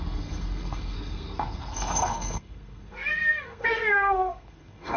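Two meows about a second apart, each rising and then falling in pitch. A short click follows near the end.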